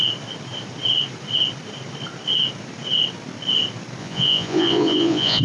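Cricket chirping faintly in short high chirps at one pitch, about two a second, with a brief louder low noise near the end.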